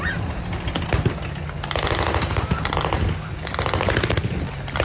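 An MG42 machine gun firing blanks in several rapid bursts, over the low running of vehicle engines.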